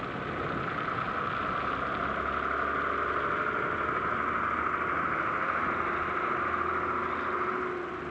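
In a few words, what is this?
coach engine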